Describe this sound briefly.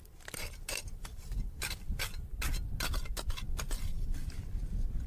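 Metal digging tool clinking and scraping against stone and gravel, a fast irregular run of sharp clicks over a low rumble.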